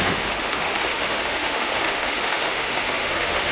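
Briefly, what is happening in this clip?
The River Roch in flood, fast high water rushing through its walled town-centre channel with a steady wash of noise. Underneath, the low hum of bus and traffic engines comes and goes.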